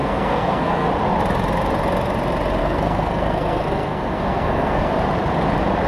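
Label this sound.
go-kart engine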